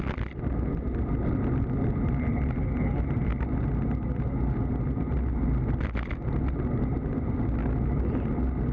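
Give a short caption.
Steady wind and road rumble on the microphone of a camera moving along with a bicycle road race.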